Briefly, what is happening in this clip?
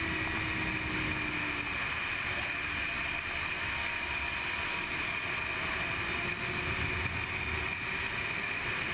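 Sport motorcycle at speed on a racetrack: a heavy, steady wind rush over the microphone.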